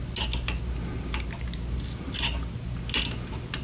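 A 7 mm combination wrench tightening small nuts on a bolt, giving a handful of faint, irregular metallic clicks as the wrench meets and turns the nut.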